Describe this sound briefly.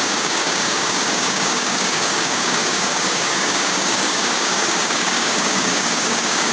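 Heavy downpour: a steady hiss of rain pouring onto trees, ground and puddles.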